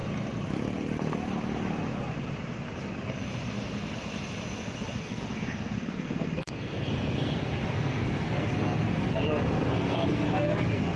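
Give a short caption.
Diesel engine of a Hino R260 tour bus running as the bus turns in and manoeuvres, a steady low rumble, with road traffic and voices around it.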